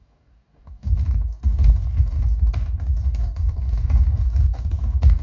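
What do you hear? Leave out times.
Typing on a computer keyboard through a participant's open call microphone: dense, irregular rapid keystrokes, heavy and thudding in the low end.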